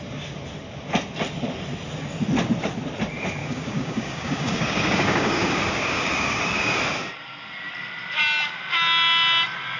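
A passenger train running past on the rails, its wheels clicking over rail joints and its rumble swelling to a peak before cutting off abruptly. Then a train horn sounds twice, a short blast followed by a longer one.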